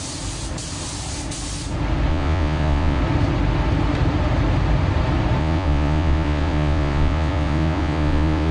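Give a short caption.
Compressed-air paint spray gun hissing steadily as it sprays a coat of paint onto a car's body panels.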